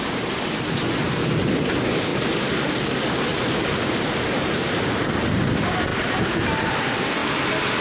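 Heavy rain pouring down in a severe thunderstorm as a steady, loud hiss that grows slightly louder, with gusty wind. Low swells come about one and a half and five and a half seconds in.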